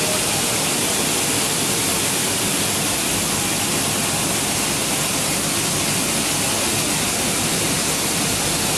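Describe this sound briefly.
Plastic pulveriser machine running steadily.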